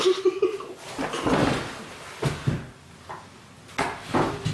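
Coughing and sputtering as a mouthful of dry ground cinnamon is blown out: a few harsh bursts of breath, after a short pained moan at the start. A sharp knock comes about four seconds in.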